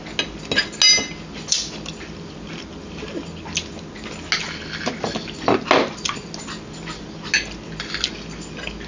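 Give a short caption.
Table eating sounds: scattered sharp clinks of cutlery and dishes against plates and glass, a few of them ringing briefly, among small chewing and handling noises.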